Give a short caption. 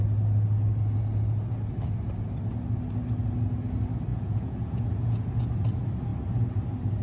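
A steady low machine hum, with faint small clicks and scrapes of a knife cutting meat away from deer ear cartilage.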